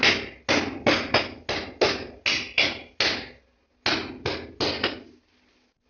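A hand slapping a ceramic floor tile again and again, about three sharp strikes a second, to bed it into the mortar. The strikes stop about four and a half seconds in.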